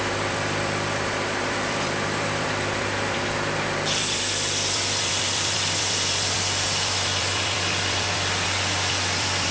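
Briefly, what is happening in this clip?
Circular sawmill running, its power unit droning steadily throughout.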